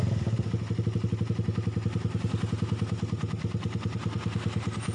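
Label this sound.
motorcycle engine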